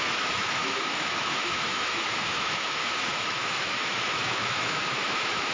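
Torrential rain and hail pouring down, a loud, steady roar with no letup.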